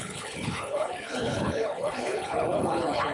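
Indistinct voices of several people talking, a murmur of chatter with no clear words, growing louder towards the end.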